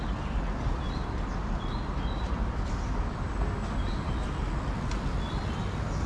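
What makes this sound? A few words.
bird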